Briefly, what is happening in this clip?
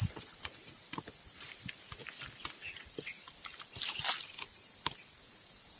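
Insects buzzing in a steady, high-pitched drone, with scattered light clicks.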